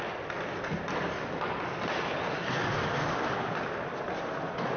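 Ice hockey play on a rink: skate blades scraping and carving the ice, with scattered sharp clacks of sticks and puck. The scraping gets louder for a moment about two and a half seconds in.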